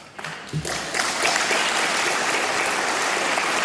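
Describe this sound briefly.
A roomful of members of parliament applauding.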